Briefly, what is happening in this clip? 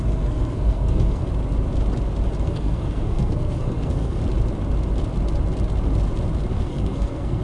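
Car driving on a road, heard from inside the cabin through a windscreen-mounted dash cam: a steady low rumble of engine and tyre noise.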